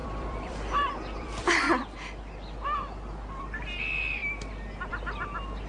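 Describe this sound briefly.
Gulls calling: quick series of short yelping calls mixed with longer drawn-out gliding cries.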